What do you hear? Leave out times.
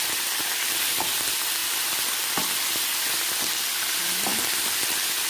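Raw chicken gizzards sizzling in hot oil with onion and garlic in a frying pan, a steady frying hiss, with scattered clicks and scrapes as they are stirred around the pan.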